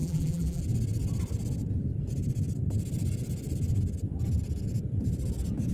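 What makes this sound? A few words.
hiss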